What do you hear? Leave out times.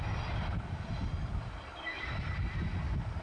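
A Class 37 diesel locomotive hauling coaches, its engine rumbling as it works round a tight curve.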